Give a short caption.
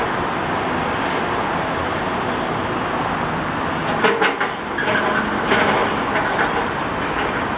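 Kobelco SK200 hydraulic excavator running steadily.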